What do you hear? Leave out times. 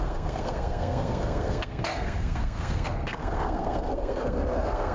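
Skateboard wheels rolling on concrete and trucks grinding along metal-edged ledges, with a few sharp clacks of the board hitting the ground.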